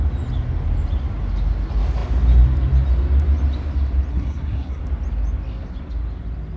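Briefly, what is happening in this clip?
Urban square ambience.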